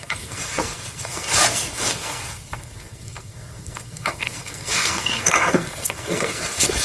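Handling noises of the Segway's wiring being connected: rustling with scattered sharp clicks, as the wire connectors between the handlebar shaft and the base are plugged together.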